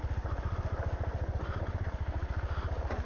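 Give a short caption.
Motorcycle engine running steadily at low revs, its firing pulses the dominant sound, as the bike rolls slowly over rough gravel.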